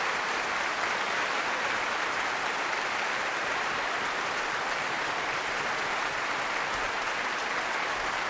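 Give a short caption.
Large concert-hall audience applauding, steady and sustained.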